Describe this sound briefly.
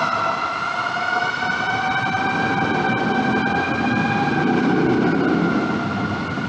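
A siren wailing.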